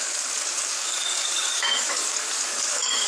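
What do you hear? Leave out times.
A cup of water over oil, mustard seeds, curry leaves and green chillies boiling hard in a non-stick kadai, a steady sizzling bubble: the tempering liquid at a rolling boil as the sugar dissolves.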